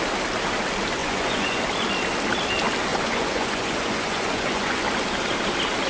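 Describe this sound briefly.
Steady running-water ambience like a small stream, with faint runs of short high chirps a few times.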